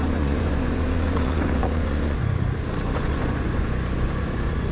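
Vehicle engine running steadily while travelling, with road and wind noise. The engine note shifts about two seconds in.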